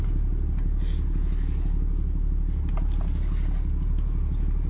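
A fishing trawler's inboard diesel engine running steadily, a loud, even low drone, with a few faint taps over it.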